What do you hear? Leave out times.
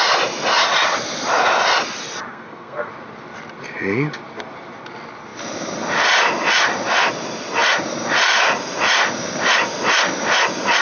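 Airbrush with a paint cup spraying paint.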